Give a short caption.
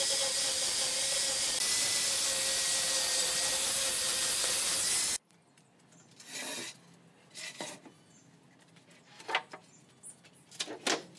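Handheld electric angle grinder running steadily against pallet wood, its motor whine holding a nearly constant pitch.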